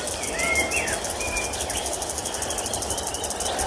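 Outdoor bush ambience: a few short bird chirps in the first second and a half over a fast, even, high-pitched insect pulsing and a low rumble.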